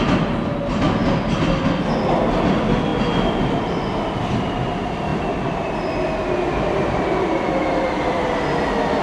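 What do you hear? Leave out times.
Madrid Metro 3000-series train arriving at a station, growing louder as it approaches.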